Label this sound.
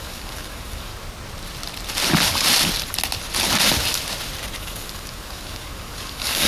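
footsteps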